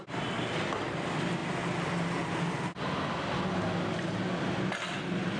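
Steady street traffic noise with a low hum, broken by brief dropouts about every two to three seconds where the clips are cut together.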